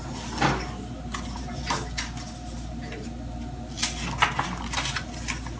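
Pages of a picture book being handled and turned: a few soft rustles and taps over a low steady hum.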